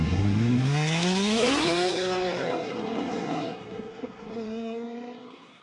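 A performance car's engine revving hard and accelerating past. The pitch dips, climbs steeply, then falls away as the car passes with a rush of noise, and the sound fades out near the end.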